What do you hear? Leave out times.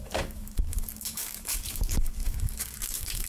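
Plastic shrink wrap on a CD jewel case being slit with a knife and peeled off, crinkling and crackling with scattered clicks.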